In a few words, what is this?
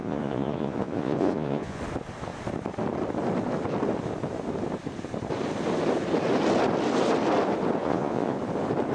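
wind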